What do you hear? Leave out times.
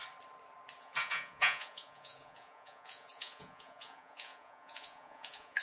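Whole mustard seeds spluttering and popping in hot oil: quick, irregular crackles that come in clusters.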